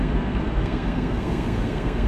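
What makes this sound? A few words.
freight train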